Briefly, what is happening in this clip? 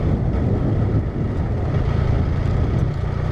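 Vehicle driving along a gravel road: a steady engine hum under continuous noise from the tyres on the gravel.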